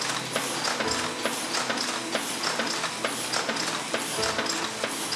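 Roller sorting machine running as screws rattle through it, a fast, steady stream of small metal clicks with brief ringing tones.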